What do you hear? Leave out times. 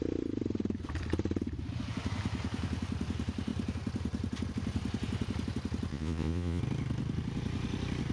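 Trail bike engine fitted with a racing CDI and racing ignition coil, running and revving up and down as it climbs a rocky trail, with clatter from the bike jolting over rocks.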